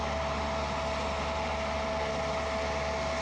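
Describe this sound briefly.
Jet airliner's engines running at idle: a steady high whine over a low rumble.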